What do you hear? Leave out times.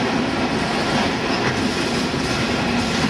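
Freight train of autorack cars rolling past, with a steady clatter and rumble of steel wheels on the rails.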